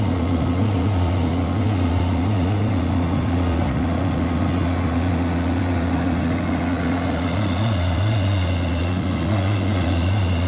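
Diesel engine of a John Deere 595D wheeled excavator running steadily under work as it digs and swings a bucket of soil, a constant low hum.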